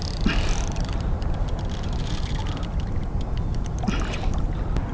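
Wind rumbling on the microphone and water lapping around a kayak, with scattered light clicks from a baitcasting reel while a hooked redfish is played close to the boat.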